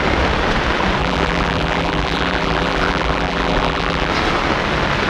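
Steady rain falling, an even hiss that does not break or change.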